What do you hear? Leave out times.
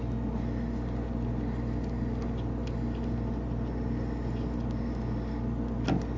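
A steady low mechanical hum.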